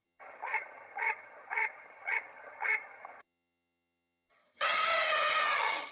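Animal calls: five short calls about half a second apart, then a longer, louder pitched call about four and a half seconds in.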